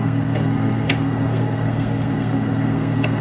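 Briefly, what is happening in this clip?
A few scattered light clicks of a kitchen knife tapping on a plastic cutting board while chilies are cut and handled, over a steady low hum.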